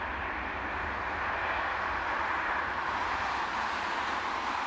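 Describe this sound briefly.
Swiss Airbus A320-family twin-jet airliner taking off: both engines at takeoff thrust through the roll, rotation and climb-away, a loud, steady rush of jet noise.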